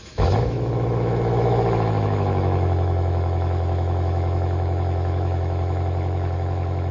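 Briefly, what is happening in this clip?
BMW M6 engine starting.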